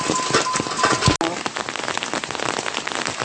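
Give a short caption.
Steady rain, with many separate drops striking close by.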